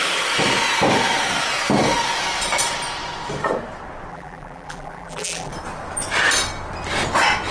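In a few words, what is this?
circular saw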